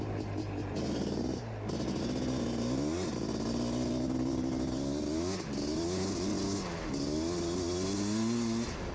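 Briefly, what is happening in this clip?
Suzuki LT500R Quadzilla's 500cc two-stroke single-cylinder engine, fitted with an FMF Fatty pipe and Powercore silencer, revving up and down again and again in hard acceleration braaps.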